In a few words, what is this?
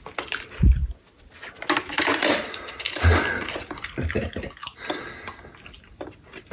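dog puzzle toy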